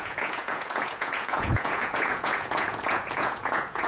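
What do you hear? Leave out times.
Audience applauding: many people clapping steadily.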